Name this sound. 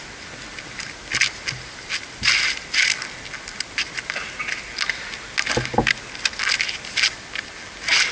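sabre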